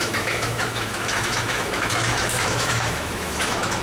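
Chalk on a blackboard being written with: a quick run of small taps and scratches, over a steady low hum.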